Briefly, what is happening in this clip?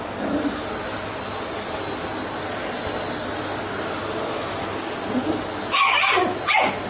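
A Shetland sheepdog puppy, about ten weeks old, barking at a vacuum cleaner it dislikes. The high, sharp puppy barks come in two flurries.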